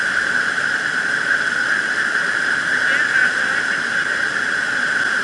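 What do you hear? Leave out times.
Steady rushing of white-water river rapids over rocks.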